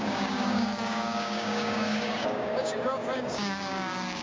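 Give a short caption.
Race cars passing one after another through a corner, their engine notes overlapping and sweeping up and down in pitch as each car comes by.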